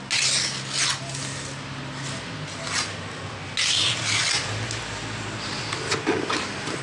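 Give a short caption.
A spatula scraping and tapping against a metal cake ring and its board while spreading and smoothing chocolate mousse, in irregular short strokes.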